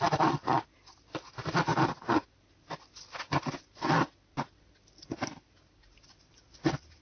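Knife cutting a chocolate sponge cake layer into small cubes: faint, short cutting strokes, several in quick succession about one and a half seconds in, then more spread out.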